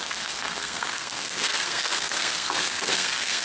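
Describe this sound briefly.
Food sizzling in a wok on a high flame as sauce-coated onion and bell pepper strips are stir-fried with a wooden spatula. It runs as a steady hiss.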